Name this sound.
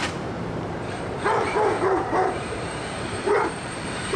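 dog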